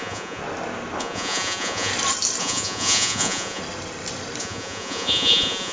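Hot oil in a kadai sizzling as a stuffed pointed gourd (potol) is laid in to shallow-fry over a low flame. The hiss swells from about half a second in, with a couple of sharp clicks.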